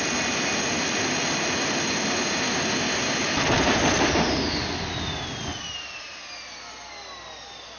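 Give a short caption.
Jet dragster's turbine engine running steadily with a high whine.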